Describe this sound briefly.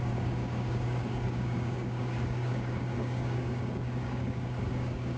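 Motorboat engine running steadily under way, with the rush of its churning wake and wind on the microphone.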